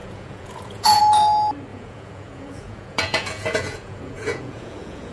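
A loud two-note chime, a higher tone then a lower one, that cuts off short after under a second. A couple of seconds later steel clatters and rattles as a stainless steel plate is handled over a steel pot, with one more clink after.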